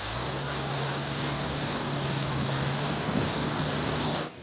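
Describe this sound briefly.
Jeep Cherokee XJ fording a creek: water splashing and rushing around the front of the Jeep as it drives through, growing louder as it comes closer, with the engine's steady low hum underneath.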